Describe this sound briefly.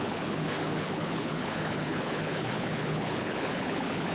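Ocean waves and rushing water in a rough inlet, with wind on the microphone and a steady low hum of boat engines underneath.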